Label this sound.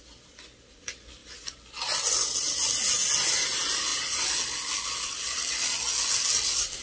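painter's tape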